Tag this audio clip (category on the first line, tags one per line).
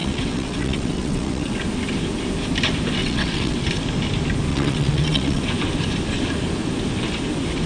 Soundscapes > Nature
Dendrophone
raspberry-pi
weather-data
data-to-sound
phenological-recording
sound-installation
natural-soundscape
artistic-intervention
alice-holt-forest
nature
modified-soundscape
field-recording
soundscape